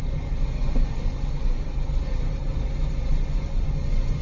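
Car engine and tyre rumble heard from inside the cabin while driving slowly, a steady low rumble.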